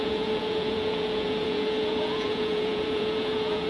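Steady hum of a blower fan, holding one constant mid-pitched tone over an even rushing noise.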